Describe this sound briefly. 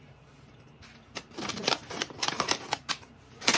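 Kraft-paper bag crinkling and rustling in the hands, with small irregular clicks and scrapes, as salt is taken out of it with a spoon.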